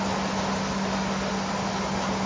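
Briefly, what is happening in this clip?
Aquarium air pump humming steadily, with one constant low tone, over the even hiss and bubbling of aeration in the fish tank.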